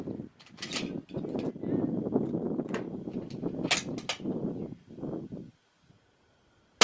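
Rustling and several sharp clicks of handling, then, about seven seconds in after a moment of dead silence, a single loud rifle shot from a Savage 10FP-LE chambered in .308 Winchester.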